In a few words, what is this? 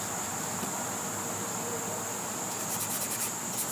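paintbrush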